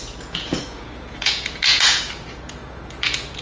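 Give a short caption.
Cooked Dungeness crab shell and legs being cracked and snapped apart by hand: a string of sharp, irregular cracks and crunches close to the microphone.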